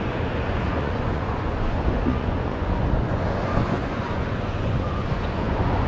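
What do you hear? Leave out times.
Outdoor street ambience while walking: a steady low wind rumble on the microphone and distant traffic.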